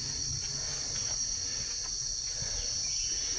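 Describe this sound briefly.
Insects shrilling in a steady high-pitched drone over a low rumble.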